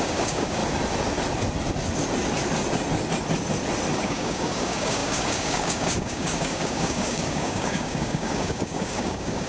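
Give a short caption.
Freight train's gondolas and covered hopper cars rolling past at close range: a loud, steady rumble of steel wheels on the rails.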